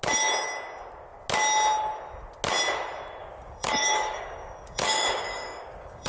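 Six shots from a Kahr K9 steel-frame 9mm pistol at an even pace, about one every 1.2 seconds, each met by the ringing clang of a hit steel plate target.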